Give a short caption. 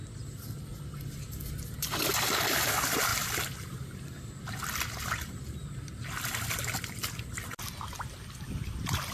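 Hands splashing and sloshing through shallow muddy water while groping for fish. It comes in short bursts.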